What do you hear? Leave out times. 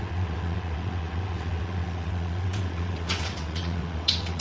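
A steady low hum.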